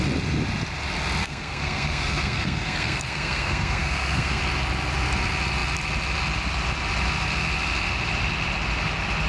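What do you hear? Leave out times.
Tractors and a sugarbeet harvester running steadily under load in the field: a continuous low engine rumble with a constant high whine over it.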